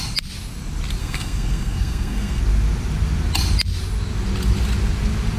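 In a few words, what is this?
airsoft pistol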